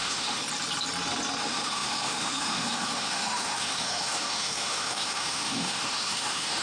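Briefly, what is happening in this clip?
Water churning and splashing steadily as the propeller of a small soda-can toy boat, driven by a 9 V DC motor, pushes it around a plastic tub.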